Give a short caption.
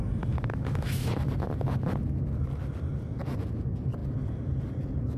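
Steady low rumble of a car heard from inside the cabin, engine and road noise together. Scattered light clicks run through it.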